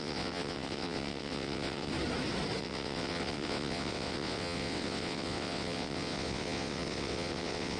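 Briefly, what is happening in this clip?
Steady rush of a rocky mountain stream.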